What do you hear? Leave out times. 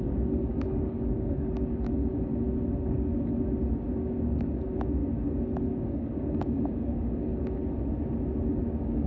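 Cabin noise of an Airbus A321neo with its Pratt & Whitney geared turbofan engines running at idle while it taxis: a steady low rumble under a steady hum, with a few faint clicks.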